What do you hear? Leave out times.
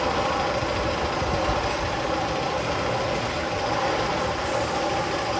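Steel roller coaster's chain lift running steadily as a loaded train is hauled up the tall lift hill, a continuous mechanical rumble and clatter with a faint steady whine in it.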